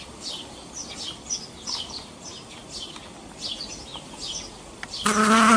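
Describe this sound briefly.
Honeybees buzzing close by as they work a flower, their wings giving a steady-pitched hum that comes and goes in four spells.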